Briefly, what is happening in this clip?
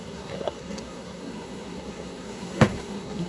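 Honeybees humming steadily over an open hive.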